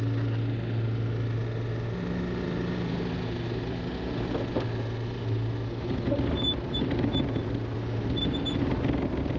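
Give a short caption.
Excavator's diesel engine running steadily.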